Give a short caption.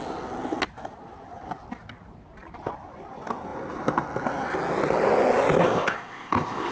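Skateboard rolling on concrete, its wheel noise swelling as it comes closer, cut off at times and broken by several sharp clacks of the board hitting the ground.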